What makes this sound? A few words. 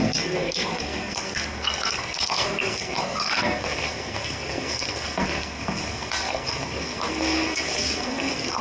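chewing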